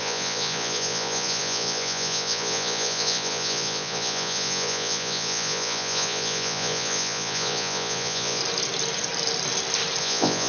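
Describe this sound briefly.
Kitchen tap running steadily into a stainless steel sink that is already full of water, a constant splashing hiss.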